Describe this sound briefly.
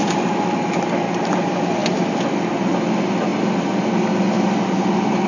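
Airport apron bus driving along, heard from inside as a steady engine and cabin drone.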